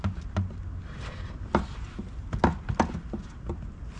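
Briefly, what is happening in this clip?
A small plastic bucket knocking and scraping against a plastic wheelbarrow and a plastic storage tote as worm compost is scooped up and tipped back into the worm bin.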